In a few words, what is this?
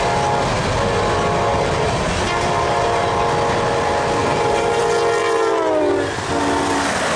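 train horn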